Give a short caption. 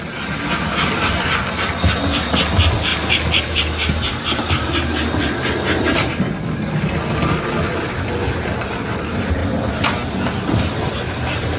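Two American Flyer S-gauge toy steam locomotives running around the track: a steady motor and wheel noise with a fast rhythmic pulse. Four sharp clicks are spread through it.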